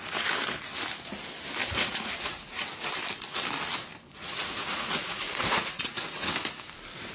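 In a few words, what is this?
bubble wrap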